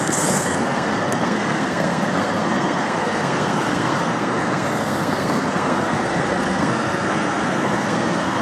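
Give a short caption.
Steady rushing of flowing river water.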